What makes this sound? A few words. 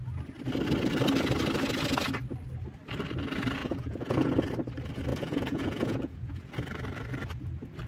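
sandpaper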